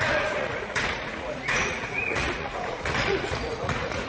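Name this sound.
basketball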